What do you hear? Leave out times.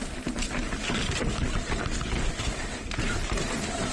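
Mountain bike rolling down a dry, loose, rocky trail: tyres crunching and skittering over loose stones, with frequent irregular knocks and rattles from the bike over the rocks.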